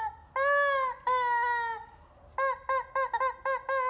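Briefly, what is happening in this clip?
Yellow rubber screaming chicken toy squeezed over and over, letting out loud honking squawks. A few long drawn-out squawks come first.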